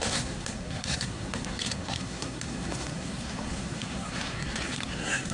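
Scattered sharp clicks and small knocks from hands working at a charcoal fire, stirring the embers, with the loudest clicks at the start and around a second in. A faint steady low hum runs underneath.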